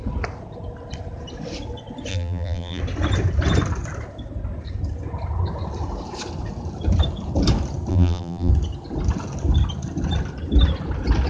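Cabin noise inside a moving coach bus: a steady low rumble of engine and road, with frequent knocks and rattles from the bus's interior that grow louder and more frequent in the second half.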